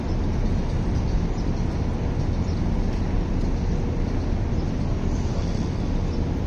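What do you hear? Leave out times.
Steady low rumble of city background noise, unchanging, with no distinct events.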